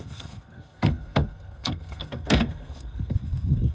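Several sharp knocks and clacks of a boat's hinged deck storage hatch lids being handled, shut and opened, the loudest about two and a half seconds in.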